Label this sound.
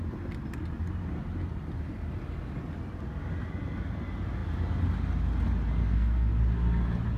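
electric train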